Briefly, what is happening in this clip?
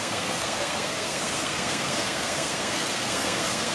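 Waterfall cascading over boulders into a rock pool: a steady rush of falling water.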